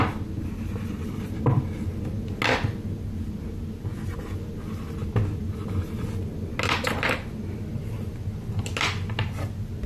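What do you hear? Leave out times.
Dry-erase marker writing on a small plastic-framed whiteboard: faint scratching and rubbing, with scattered sharp clicks and knocks from handling the marker and board.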